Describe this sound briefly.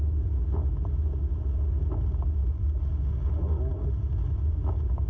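Car driving on a wet road, heard from inside the car: a steady low rumble of engine and tyres with scattered light ticks.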